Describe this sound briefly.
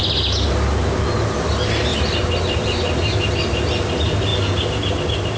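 Chalk-browed mockingbird calling.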